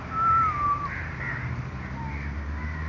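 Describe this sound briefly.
A series of short, high whistled notes, some wavering and gliding up and down, coming at irregular intervals.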